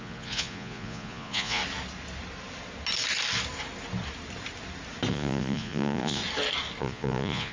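Handling noise on a workbench: a Bosch EDC17 engine control unit's finned metal case and its test-harness wires being moved about, giving scattered light clinks and knocks. There is a louder scraping rattle about two and a half seconds in and a cluster of knocks in the second half.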